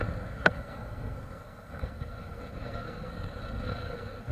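Wind rumbling on the microphone over the wash of the sea, with a sharp metallic click about half a second in and another near the end.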